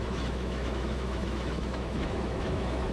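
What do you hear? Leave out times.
Yanmar compact diesel tractor engine running steadily as it tows an antique side-delivery hay rake, with the rake's reel and gears clattering and rattling continuously over the engine hum.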